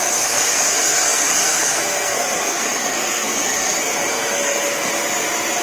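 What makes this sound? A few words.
carpet cleaner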